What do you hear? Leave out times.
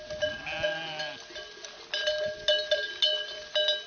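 A flock of sheep and goats moving with many neck bells clanking and ringing.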